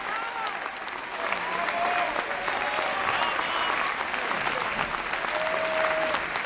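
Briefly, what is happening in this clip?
Opera audience applauding: dense, steady clapping that fills the hall, with a few brief voices shouting over it.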